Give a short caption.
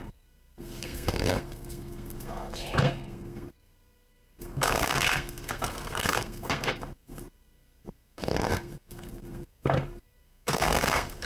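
An oracle card deck being shuffled by hand: irregular bursts of rustling and slapping card noise that start and stop.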